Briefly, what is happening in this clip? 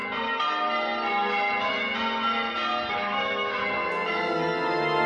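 Church bells change ringing: several bells struck one after another, their tones ringing on and overlapping.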